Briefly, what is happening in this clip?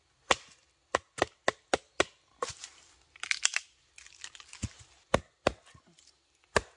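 Wooden baton striking the spine of a carbon-steel tracker knife, driving it through seasoned white oak to split kindling.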